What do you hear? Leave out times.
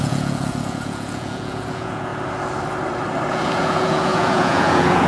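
Loaded Isuzu truck's diesel engine working hard as it climbs and passes close by, mixed with motorcycles and cars going past. The sound swells and fades several times as vehicles pass.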